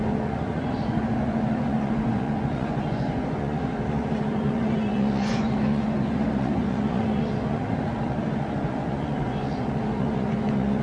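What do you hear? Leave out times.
A steady low machine hum, even in level, with a few faint clicks now and then.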